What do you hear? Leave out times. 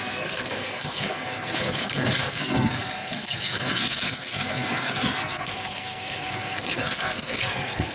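Shark vacuum cleaner running steadily, sucking up fluff, popcorn kernels and craft bits from carpet, with a steady rushing of air over a faint motor whine and scattered short clicks as debris rattles up the nozzle.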